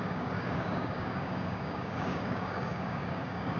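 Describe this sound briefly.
Ship's engines running as the vessel readies to leave the quay, a steady low hum.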